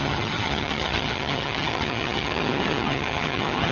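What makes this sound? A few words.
waterfall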